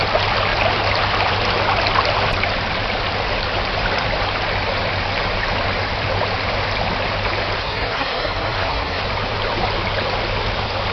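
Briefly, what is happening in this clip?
Shallow stream running over a pebble bed.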